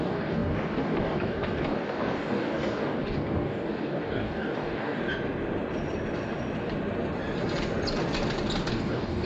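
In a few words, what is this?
train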